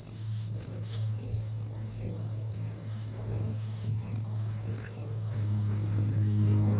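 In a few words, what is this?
insect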